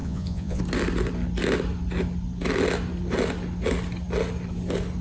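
A person chewing a mouthful of crunchy puffed curl snacks, each bite giving a short crunch, about two or three a second.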